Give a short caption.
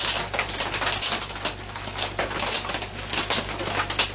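Heavy rain on a tin roof, heard from inside a small shed as a dense, irregular popping of drops, over a steady low hum.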